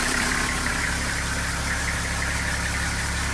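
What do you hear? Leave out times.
Toyota 1HZ 4.2-litre inline-six diesel engine of a Coaster HZB50 bus idling steadily, heard inside the cabin through the open engine hatch.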